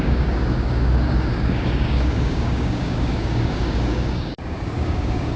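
Coach bus driving away over wet pavement: a steady low engine drone under the hiss of tyres on the wet road. The sound drops out for a moment about four and a half seconds in.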